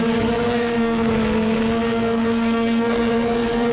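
A 250mm quadcopter's electric motors and propellers whining loudly and steadily at a near-constant pitch, picked up close by the drone's own onboard camera.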